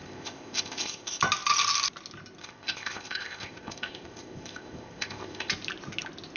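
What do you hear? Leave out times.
A silicone spatula stirring chocolate as it melts into hot cream in a saucepan: soft wet squelches and many light clicks and scrapes against the pot.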